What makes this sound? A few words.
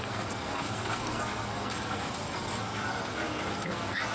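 dog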